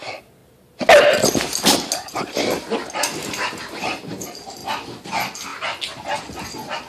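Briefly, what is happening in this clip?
English bulldog barking.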